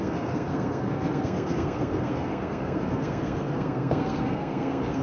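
Crayon scratching on paper in repeated back-and-forth colouring strokes, over a steady low background hum.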